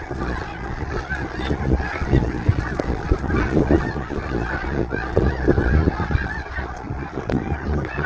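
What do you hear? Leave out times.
A large flock of snow geese calling overhead, a continuous chorus of many overlapping honks, with wind rumbling on the microphone in gusts.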